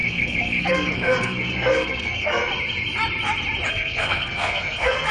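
Dog barking in short, repeated yips, roughly two a second, over a steady high-pitched buzz.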